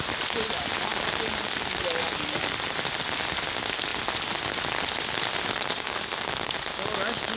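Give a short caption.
Steady rain pattering on surfaces, a dense even patter of drops.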